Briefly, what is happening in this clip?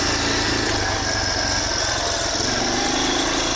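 Yamaha Big Bear 350 ATV's single-cylinder four-stroke engine running as the quad is ridden, its note rising and falling with the throttle.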